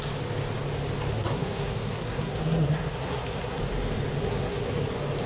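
Chicken pakoras deep-frying in hot oil: a steady sizzle with scattered sharp ticks, over a low steady hum.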